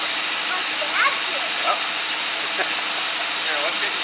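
Parked car idling quietly: a steady low hum under a hiss.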